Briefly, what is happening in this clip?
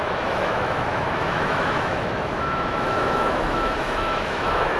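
Steady jet engine noise of an Airbus A350 rolling along the runway.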